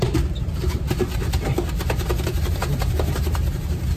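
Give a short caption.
Plastic container of compacted sugar being knocked and shaken over a pot.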